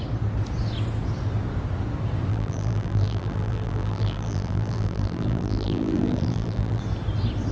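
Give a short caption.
Outdoor street ambience: a steady low rumble with small birds chirping over it, a string of short, high, falling chirps.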